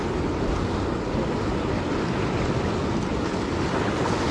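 Sea waves washing steadily, with wind noise on the microphone.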